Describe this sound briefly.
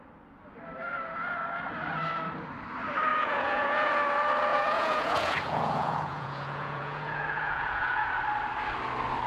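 Cars driven hard on a track, the camouflaged MINI Clubman prototype among them.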